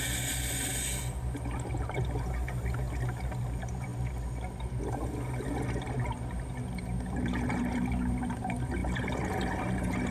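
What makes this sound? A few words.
scuba bubbles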